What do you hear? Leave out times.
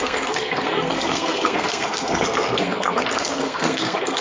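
Thin curry simmering and bubbling in a pan on a gas stove, stirred with a wooden spatula that clicks and scrapes against the pan. The sound is a steady wet bubbling with many small clicks.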